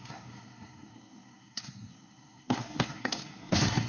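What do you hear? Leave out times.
Aerial fireworks show: shells burst in a dozen or more sharp booms at irregular intervals, each trailing off in a short rolling echo.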